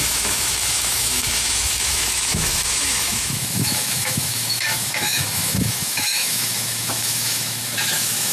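Sliced vegetables (broccoli, zucchini, squash, mushrooms) sizzling in oil and butter on a Blackstone flat-top griddle. A steel spatula scrapes and taps on the griddle as they are turned, with sharp clicks from about three and a half seconds in.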